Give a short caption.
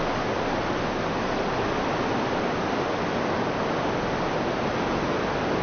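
Mountain river rushing through a narrow rock gorge: a steady, even wash of water noise with no breaks.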